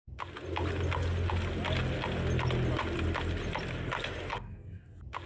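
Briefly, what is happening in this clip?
Hen clucking.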